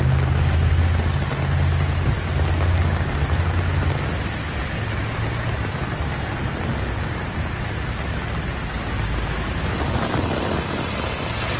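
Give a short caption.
Heavy rain pouring onto a flooded road, a steady hiss.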